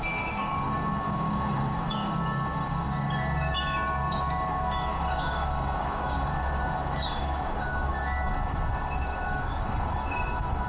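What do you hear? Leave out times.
Wind chimes ringing at random, many clear tones struck one after another and left to ring on, over a steady low rush of wind.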